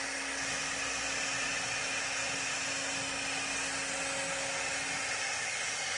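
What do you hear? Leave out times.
Three-head CNC router being test-run.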